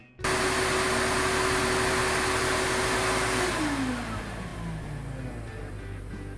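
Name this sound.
vacuum motor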